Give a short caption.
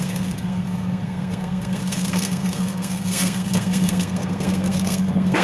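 Crackles and light clicks of a takeout bowl and plastic fork being handled.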